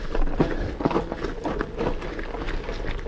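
Gravel bike's Panaracer GravelKing 650b×43c tyres rolling over loose gravel, with a dense crunch and many short sharp clicks and knocks from stones and the rattling bike.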